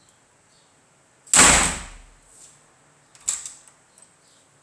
Sound effects > Objects / House appliances
PORTA - DOOR - FORTE - HARD - HINGE - DOBRADICA - CHAVE - KEY - TRINCO - BATIDA - HIT - IMPACT - 1
porta - door - forte - hard - hinge - dobradiça - chave - key - trinco - batida - hit - impact
lock, door, close